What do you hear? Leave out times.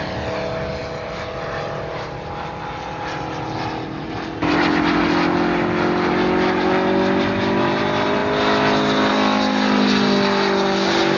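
Engines of large radio-controlled scale warbird models flying past. First a Focke-Wulf Fw 190 model passes low with its engine note falling.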